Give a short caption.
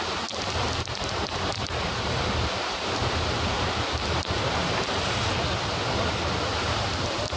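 Steady rush of churning river water and waterfalls, with wind buffeting the microphone in uneven gusts.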